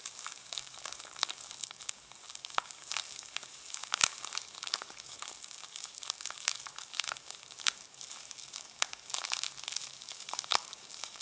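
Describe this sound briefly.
Dense, irregular crinkling and crackling of a brush's packaging being handled and squeezed close to the microphone.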